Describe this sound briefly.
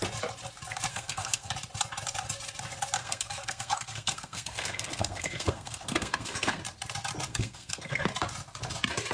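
Popcorn kernels popping inside a closed aluminium pressure cooker: a dense run of sharp pops and taps against the metal.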